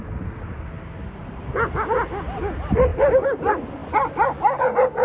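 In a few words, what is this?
dog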